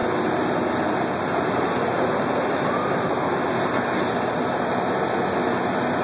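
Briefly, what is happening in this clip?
Steady, even rushing din of fairground background noise, running ride machinery and crowd blended, with no breaks or distinct events.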